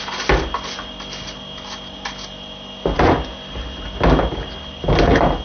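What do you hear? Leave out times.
Red patent leather high heels being washed by hand in a plastic washing-up bowl of soapy water.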